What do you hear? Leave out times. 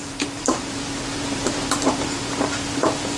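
Small metal clicks and taps as a jeweller's screwdriver and tweezers work the screws and outer case of a Kodak Retina IIIc leaf shutter. The clicks are scattered.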